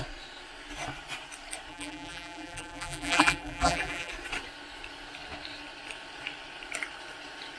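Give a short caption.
Seawater sloshing and slapping against a waterproof camera case held at the surface.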